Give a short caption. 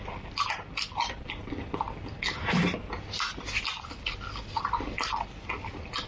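Close-miked wet eating sounds: lips smacking and slurping as beef bone marrow is sucked out of the bone and chewed.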